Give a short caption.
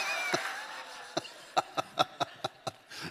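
A man laughing close to a handheld microphone.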